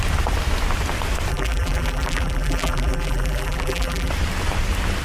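Rain falling: a steady hiss with scattered plinks of single drops and a low rumble underneath.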